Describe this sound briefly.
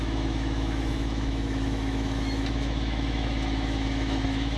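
Kubota B2420 tractor's three-cylinder diesel engine running steadily at a constant pitch while its backhoe digs into soil.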